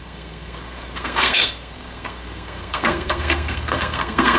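Clanking and scraping of metal against the cast iron as a hand works inside a small wood stove through its open top, with a short metallic ring near the end.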